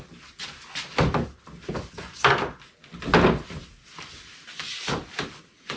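A hollow-core interior door in its wooden split jamb knocking and thumping against the doorway's opening while it is set and pushed into place: a string of irregular wooden knocks.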